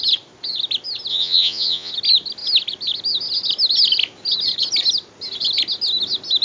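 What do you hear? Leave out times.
A dense chorus of chicks peeping, high and continuous. After a short break, domestic geese honk in a quick, regular run of about a dozen calls.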